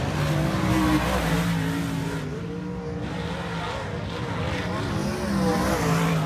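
Dirt modified race car engines running hard on the track, their pitch rising and falling. The sound swells as cars pass, loudest about a second in and again near six seconds.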